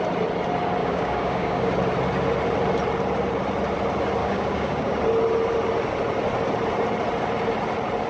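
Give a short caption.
M35A2 2½-ton army truck driving, heard from inside the cab: its multifuel diesel engine and drivetrain make a loud, steady drone with a few whining tones held throughout.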